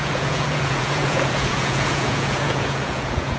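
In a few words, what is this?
ocean surf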